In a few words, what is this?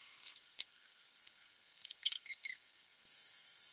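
pouring water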